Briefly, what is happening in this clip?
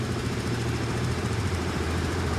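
Air-cooled flat-four engines of classic Volkswagen Beetles running at low speed as the cars creep past in a line.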